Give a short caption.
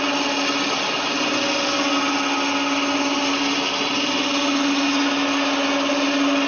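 Electric PWC-lift winch motor running steadily, winding in its line under light load as it pulls a personal watercraft in toward the ramp.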